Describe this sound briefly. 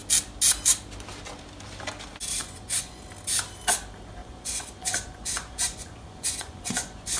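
Mini servos give a series of short whirring buzzes as they move the model plane's control surfaces.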